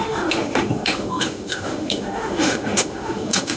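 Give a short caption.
A person eating rice and chicken curry by hand.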